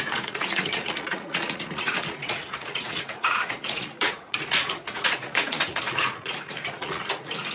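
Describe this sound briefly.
Several marbles rolling down a TrixTrack marble run of wooden and plastic wave slopes: a continuous rolling rumble with dense clicks and knocks as the balls run over the track joints and through the branching pieces.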